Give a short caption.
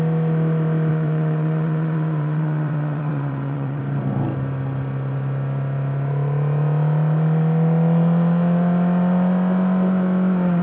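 Suzuki GSX-R600's inline-four engine running under way, recorded on the bike: a steady drone whose pitch rises a little and settles back.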